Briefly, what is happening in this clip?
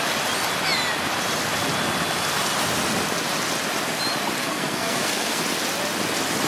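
Choppy river water lapping and splashing with wind on the microphone.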